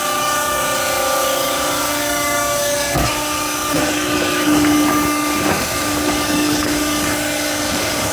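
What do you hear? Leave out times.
Hydraulic power unit of a vertical used-clothes baler running with a steady hum.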